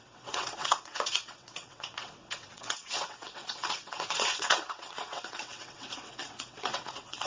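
Foil wrapper of a Japanese Pokémon booster pack crinkling and crackling as it is handled and opened by hand: a quick, irregular run of crackles, busiest in the middle.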